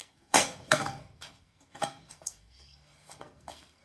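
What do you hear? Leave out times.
Ryan Williams stunt scooter's deck and wheels clacking onto concrete during floor double whip attempts, as the deck is kicked around the bars. There are sharp knocks.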